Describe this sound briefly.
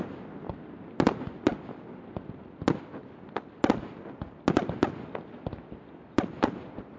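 Fireworks display: a dense, irregular run of booms and cracks from aerial shells bursting, over a continuous low rumble.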